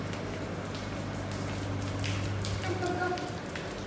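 Light footsteps in flip-flops on a tiled floor, with a few faint taps, over a steady low hum.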